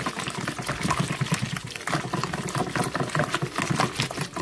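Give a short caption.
Whisk beating a runny egg and lemon-juice mixture in a stainless steel bowl: rapid, continuous liquid sloshing strokes.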